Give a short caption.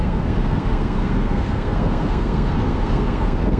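Steady rush of wind buffeting the handlebar camera's microphone on a fast bicycle descent.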